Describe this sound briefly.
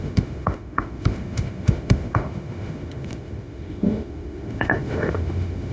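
Handheld grinding stone worked on a board.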